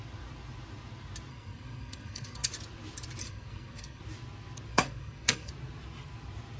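A steady low room hum with a few faint, light clicks, then two sharper clicks about half a second apart about five seconds in.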